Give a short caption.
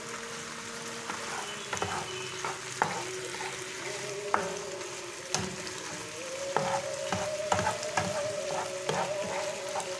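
Chicken shawarma strips with onion and pepper sizzling as they fry in oil, browning now that their cooking water has dried off. A spatula stirs and scrapes them.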